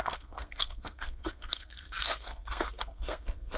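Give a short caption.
Close-up crunching bites and chewing of breaded, deep-fried croquettes, a dense run of crisp crackles from the fried crust, over a steady low hum.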